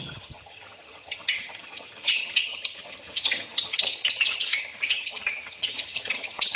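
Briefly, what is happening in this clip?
Aloo kachoris deep-frying in hot oil in a kadhai: a steady sizzle with many irregular crackles and pops.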